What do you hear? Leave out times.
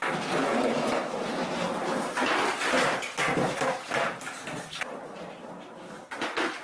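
Skateboard wheels rolling on concrete during two long runs, broken by sharp clacks as the board is popped, slides across a low grind rail and lands. There are several separate attempts.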